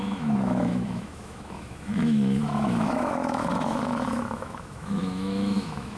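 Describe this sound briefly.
American bison bellowing: three long, low, drawn-out calls.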